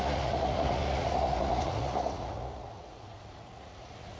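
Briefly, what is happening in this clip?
Road traffic on wet tarmac.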